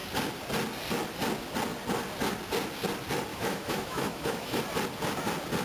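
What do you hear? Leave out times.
Steam locomotive exhaust beats as the LMS Jubilee locomotive Leander pulls away with its train.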